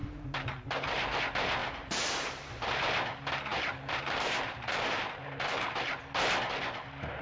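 Small-arms gunfire in a battle scene: an irregular run of sharp shots, roughly two to three a second, some louder and nearer than others.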